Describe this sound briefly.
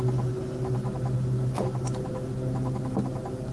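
Handling noise from close-up work on a small diecast model.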